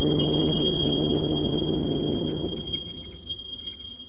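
Chimes tinkling: high, clear tones struck one after another and left ringing, over a low rushing noise that slowly fades away.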